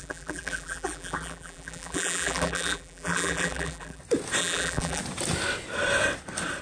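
Paper bag rustling and crinkling in irregular bursts as a cat moves about with its head inside it; the loudest bursts come about two and four and a half seconds in.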